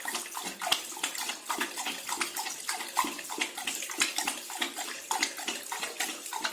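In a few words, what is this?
running tap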